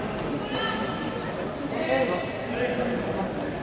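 Several people's voices calling out and talking in a large sports hall, over a steady background of crowd chatter.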